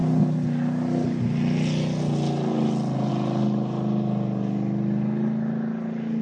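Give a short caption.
1971 Sidewinder jet boat's 455 big-block V8 running hard across the water.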